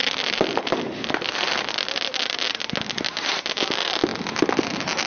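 Consumer fireworks going off all around: a steady run of sharp bangs and pops, several a second and irregularly spaced, over continuous crackling.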